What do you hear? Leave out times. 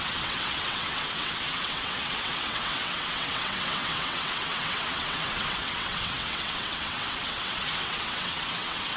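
Heavy rain pouring steadily in a downpour.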